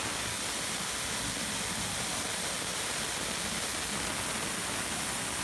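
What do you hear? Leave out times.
Tormach PCNC 770 CNC mill's spindle running an end mill through aluminium as it cuts a clamp recess, over a steady hiss of mist coolant.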